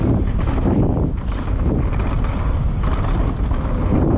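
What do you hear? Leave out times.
Downhill mountain bike descending a rough trail: a steady, loud rush of tyre and trail noise, broken by many short knocks and rattles from the bike over rocks and roots.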